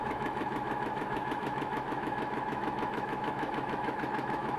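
Electric sewing machine running steadily at a fast speed, stitching through paper without thread: a constant motor whine over rapid, even needle strokes about ten a second.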